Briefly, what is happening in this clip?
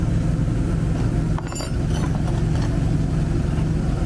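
Engine running steadily at idle, with a few short, sharp taps or clicks of tools over it.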